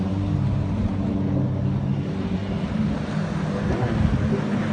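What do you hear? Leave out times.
Several jet skis running close offshore, their engines overlapping at different pitches that rise and fall as the riders throttle up and down through turns, over the wash of small breaking waves.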